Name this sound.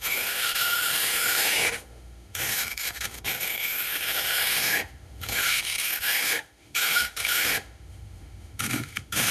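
frost scraping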